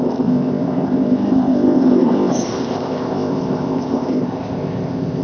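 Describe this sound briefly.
2007 Subaru Impreza WRX STI's 2.5-litre turbocharged boxer engine pulling through a stainless steel catback exhaust, heard from inside the car with the window slightly down: the revs rise under acceleration and drop on lift-off.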